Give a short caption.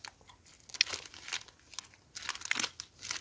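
Crunching of a Tunnock's Caramel Log wafer bar being chewed, with its wrapper crinkling in the hands: irregular crisp clicks and rustles.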